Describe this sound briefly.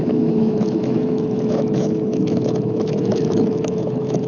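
Light clicks and rustles of car wiring and cable being handled and threaded behind an open dashboard, over a steady hum.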